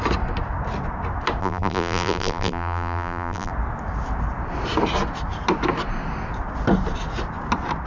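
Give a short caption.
Screwdriver prying and scraping at the clips and fittings on the back of a Honda Gold Wing's hard plastic body panel: irregular clicks, knocks and scrapes of the metal tip on plastic.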